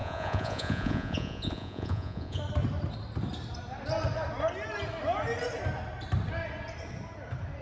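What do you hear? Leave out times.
Basketball game in a large gymnasium: a basketball bouncing on the hardwood floor and indistinct voices of players and spectators carrying through the hall.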